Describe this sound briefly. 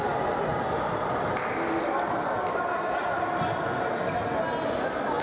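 Futsal ball being kicked and thudding on a wooden gym floor, a few sharp impacts, with players' calls echoing in the hall.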